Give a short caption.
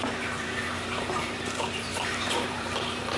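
Cat chewing a piece of turkey jerky treat in a cardboard box.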